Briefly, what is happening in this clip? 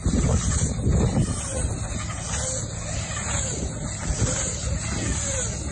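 Tractor engine running as it drives across a hay field with a front-mounted bale wrapper, over a steady high hiss.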